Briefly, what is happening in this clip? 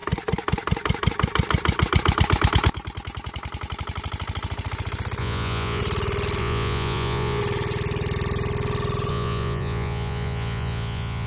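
Engine starting: loud chugging strokes that quicken.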